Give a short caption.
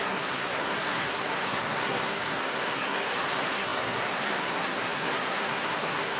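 Mountain stream cascading over rocks in a series of small falls: a steady rush of water.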